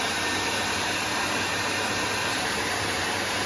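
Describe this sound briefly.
Hair dryer blowing steadily on a wet dog's coat.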